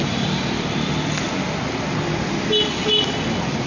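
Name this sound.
traffic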